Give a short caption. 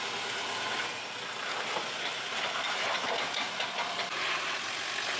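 A four-wheel drive's engine running at low revs as it crawls over rocky ruts.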